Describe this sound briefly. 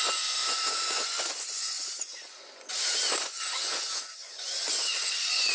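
A handheld electric cutter with a small circular blade runs and cuts grooves into a wooden board. It makes a wavering whine over a hissing rasp of the blade in the wood, and drops away briefly several times.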